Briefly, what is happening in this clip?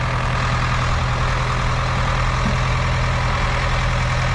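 Heavy diesel engine running steadily at low revs, an even low drone with no revving.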